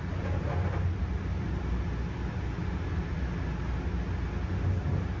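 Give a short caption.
Kinki Sharyo SLRV light-rail car running along the track, heard from inside the passenger cabin: a steady, deep rumble of motors and wheels.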